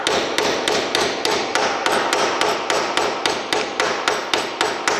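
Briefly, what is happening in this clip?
Rapid hammer blows on a mower deck spindle, driving a new bearing into the spindle housing.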